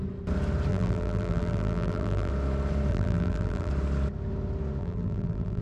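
Yamaha outboard motor on an inflatable dinghy running steadily at speed under way. It is heard close up and louder from about half a second to about four seconds in, farther off before and after.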